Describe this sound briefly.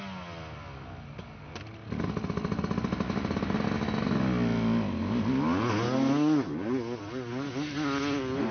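Enduro dirt bike engines revving and accelerating across several shots.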